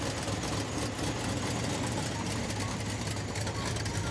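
Supercharged V8 of a classic Ford Mustang idling with a steady low note as the car rolls slowly past.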